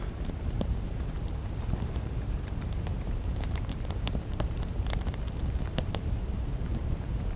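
Small campfire crackling faintly: irregular sharp snaps and ticks, a couple of louder pops around four and six seconds in.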